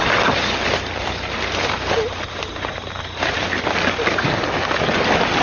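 Dry leaves and undergrowth rustling steadily as someone pushes through them on foot.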